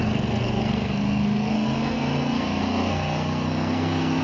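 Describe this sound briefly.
Two-wheel-drive pulling truck's engine running at the starting line.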